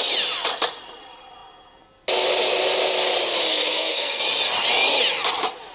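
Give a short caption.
Electric miter saw making four cuts through wooden boards. Each time the motor starts up abruptly, the pitch dips as the blade bites into the wood, and the blade spins down after the trigger is released.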